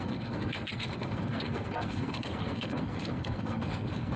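Knife cutting through raw green mango held in the hand: scattered small crisp cuts and clicks, the sharpest about one and two seconds in, over a low steady background.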